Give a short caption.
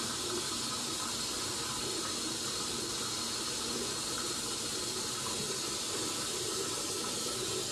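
Bathroom sink tap running steadily while a face is rinsed under it, washing off a face mask.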